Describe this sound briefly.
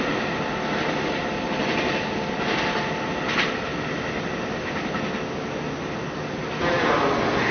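Freight train of covered hopper wagons rolling past at close range.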